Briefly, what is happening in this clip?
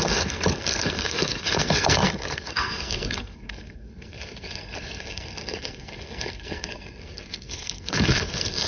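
Plastic bag crinkling and rustling in irregular spells of crackles, with quieter gaps between.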